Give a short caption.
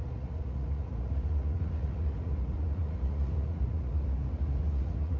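Deep, steady rumble of the ferry Tachibana-maru's engines and machinery heard from its open deck.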